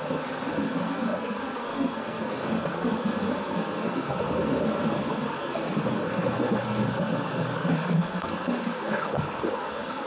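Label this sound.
scuba bubbles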